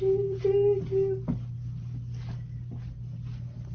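A voice humming four short notes on one pitch during the first second and a half, then quiet apart from a steady low electrical hum and faint shuffling.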